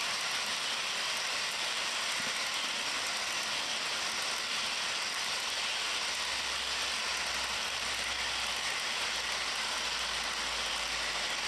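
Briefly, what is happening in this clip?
HO scale model freight train rolling along sectional track, a steady hiss of small wheels on the rails.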